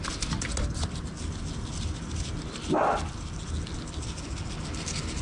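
A few faint soft pats as gloved hands press rub into the skin of a raw chicken, then one short, loud animal call about three seconds in.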